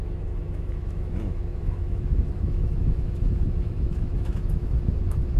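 Steady low rumble of an idling engine with a constant hum, heard from inside a truck cab.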